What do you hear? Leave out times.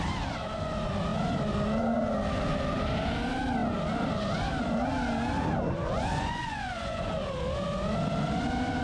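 FPV racing drone's electric motors and propellers whining, the pitch rising and falling constantly with throttle through turns.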